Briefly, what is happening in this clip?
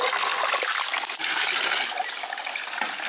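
Medlar juice running and dripping through a cloth strainer bag into a basin, pouring more heavily at times.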